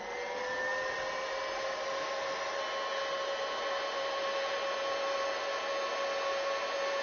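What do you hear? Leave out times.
Craftsman Professional heat gun running: a steady whine with a hiss of blown air.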